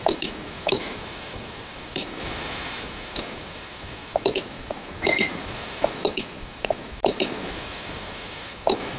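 Computer mouse clicking: about a dozen faint, sharp clicks, several in quick pairs, with near silence between them.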